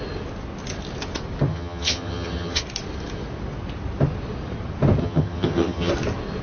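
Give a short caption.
Raw shrimp shell being peeled off by hand, cracking in a scatter of faint, sharp clicks.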